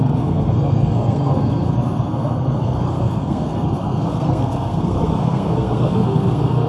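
Several small motorcycles and scooters towing vendor carts, their engines running at low speed as they roll past in a slow line. The engine hum is steady.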